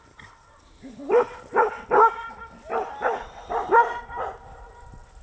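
Dog barking, a run of about six short barks starting about a second in.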